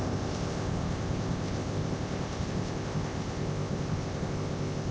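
Steady rumble and rush of a car driving through floodwater, heard from inside the cabin.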